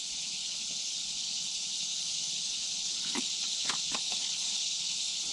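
Steady high-pitched chorus of insects, with a few faint clicks a little over three seconds in as the baitcasting reel is handled.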